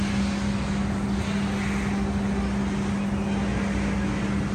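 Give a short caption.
Steady mechanical hum: a constant low tone over an even rumbling noise, unchanging throughout.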